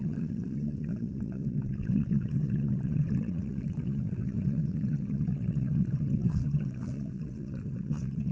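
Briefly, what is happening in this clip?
Water rushing and gurgling heard through a submerged waterproof camera: a steady, muffled low rush with little high sound.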